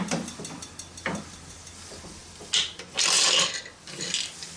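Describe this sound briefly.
Wooden handloom clacking and knocking as the weaver readies the shuttle and starts plain weaving: a string of irregular clicks and knocks.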